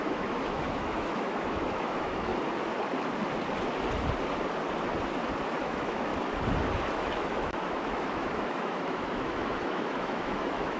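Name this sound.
stream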